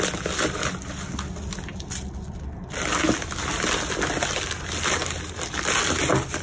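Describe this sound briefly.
Plastic poly mailer crinkling and rustling as it is handled, cut open with scissors and pulled off a boxed item. The crackling is irregular, with a few short pauses and some sharp clicks.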